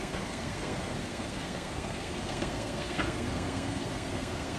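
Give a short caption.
Konstal 105N trams running along the street track, their wheels rumbling over the rails, mixed with passing road traffic.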